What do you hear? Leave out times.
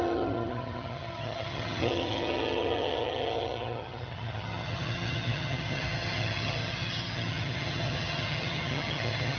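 Norfolk Southern intermodal freight, led by the Monongahela heritage diesel locomotive, approaching and passing with its diesel engines rumbling. The locomotive's air horn sounds a series of blasts, a first one ending just as the sound begins.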